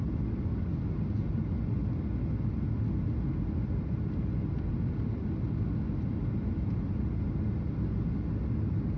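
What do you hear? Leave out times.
Steady low rumble of a Boeing 737-800 heard from inside the passenger cabin: the CFM56 engines and the rush of air along the fuselage, even throughout with no sudden events.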